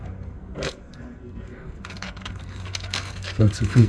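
Small plastic clicks and rattles of a scale-model seed drill being handled and fitted to an RC tractor's rear hitch, a lone click about a second in and a run of them near the end, over a steady low hum.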